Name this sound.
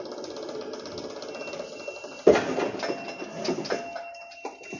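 forklift hydraulic pump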